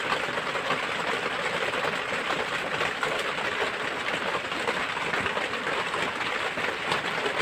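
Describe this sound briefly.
Heavy rain pouring steadily, an even hiss, with a few faint knocks.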